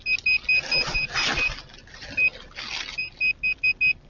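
Handheld metal detector beeping in quick runs of short, same-pitched beeps, about five a second, sounding over a buried metal target, with brief rustling between the runs.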